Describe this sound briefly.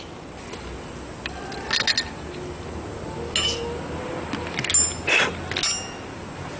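Irregular small metallic clicks and clinks of hand tools working on a Citroën 3CV brake master cylinder.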